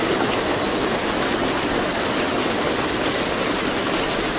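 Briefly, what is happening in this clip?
Steady rain ambience: a continuous, even hiss of falling rain with no pauses.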